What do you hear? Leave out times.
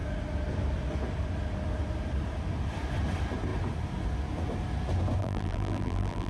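Class 323 electric multiple unit heard from inside the passenger saloon while running: a steady rumble of wheels on rail under the whine of its thyristor traction equipment. The whine climbs slowly in pitch as the train gathers speed.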